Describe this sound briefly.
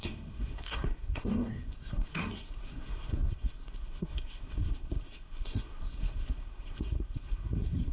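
Irregular light clicks and knocks of metal parts with rubbing, as a gloved hand works at the timing chain tensioner and chain of a three-cylinder EB engine, over a low handling rumble.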